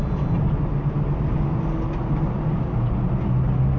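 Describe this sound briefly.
Scania diesel engine running under load, heard from inside the cab, with horn toots.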